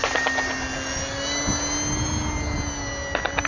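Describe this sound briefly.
Electric motor and propeller of an H-King Savage Bobber RC plane in flight at about half throttle.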